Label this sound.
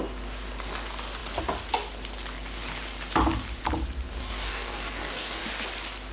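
hiss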